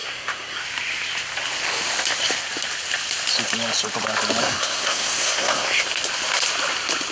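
Dry marsh reeds rustling and crackling close to the microphone, a steady hiss full of sharp clicks. About four seconds in, and again briefly near six seconds, short runs of low duck quacks sound over it.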